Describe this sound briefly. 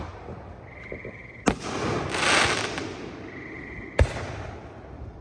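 Aerial fireworks going off.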